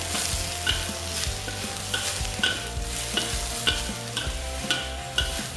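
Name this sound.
stir-fry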